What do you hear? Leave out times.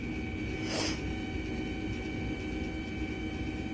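Electric winch motor on a hitch-mounted cargo carrier running steadily with a constant hum and whine.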